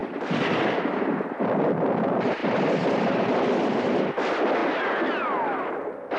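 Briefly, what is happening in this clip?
Battle soundtrack of heavy machine-gun and rifle fire with blasts, laid in abruptly cut segments.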